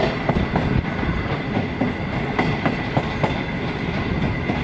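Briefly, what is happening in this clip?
Passenger train running at speed, heard from an open coach window: a steady rumble with wheels clicking over rail joints and rushing air.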